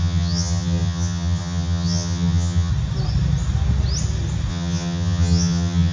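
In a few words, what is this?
bird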